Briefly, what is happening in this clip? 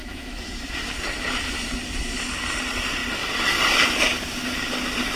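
Snowboard sliding down groomed snow.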